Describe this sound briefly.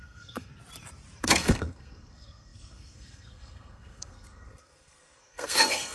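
A couple of light clicks.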